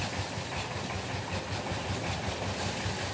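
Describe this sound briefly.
Belt-driven paddy threshing drum powered by an engine, running steadily with an even rapid pulse while rice sheaves are held against it to strip the grain.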